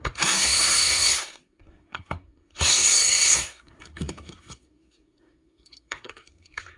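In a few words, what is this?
cordless drill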